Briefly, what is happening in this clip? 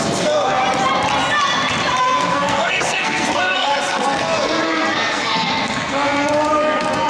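Basketball dribbled on a hardwood gym floor under overlapping shouting and chatter from players and spectators.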